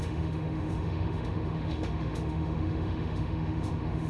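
Microwave oven running with a steady low hum, heating leftover food.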